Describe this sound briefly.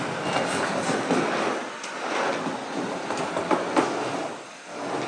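Skateboard wheels rolling back and forth on a wooden mini ramp, a rumble that swells and fades in waves with short lulls as the board slows at the top of each wall.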